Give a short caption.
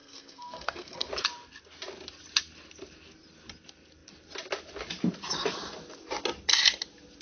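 Small metal parts clicking and clinking as the throttle-lever linkage of a Bosch P7100 injection pump's governor is handled and taken apart.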